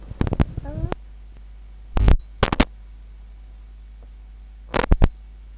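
Sharp knocks and clacks: a few light ones in the first second, two loud ones a little after two seconds in, and a close pair about five seconds in, over a faint steady low hum.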